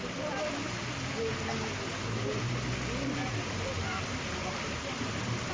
Fontaine Place Royale Nantes
(( rénovation de la place Royale terminée ))
Fontaine représentant la Loire Majestueuse entourée de ses 4 confluents. Fontaine réalisée par Daniel Ducommun de Locle, Guillaume Grootaërs et Simon Voruz en 1865.